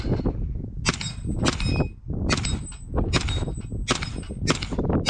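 Freedom Ordnance FX-9 9mm carbine firing a steady string of about seven shots, roughly two-thirds of a second apart. After several shots a steel target rings with a thin, high tone.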